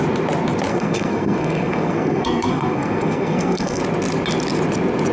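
Metal wire whisk stirring thick cake batter, clicking and clinking irregularly against the bowl, with a few louder ringing clinks around the middle. The batter is being whisked to break up its lumps.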